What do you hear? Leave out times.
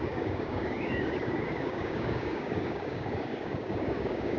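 Surf breaking and washing up on a sandy beach, a steady rushing noise, with wind buffeting the microphone.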